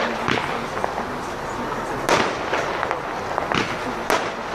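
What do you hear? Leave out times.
Consumer firework battery firing aerial shots.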